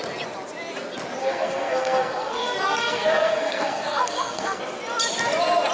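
A basketball being dribbled on a hardwood gym floor, the bounces heard as faint knocks under the steady murmur of spectators' voices in a large gym.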